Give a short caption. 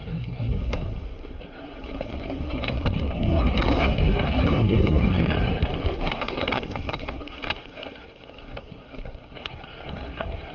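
Mountain bike descending a dirt and gravel trail: wind rushing over the helmet camera's microphone and tyres rolling on loose ground, with knocks and rattles over bumps.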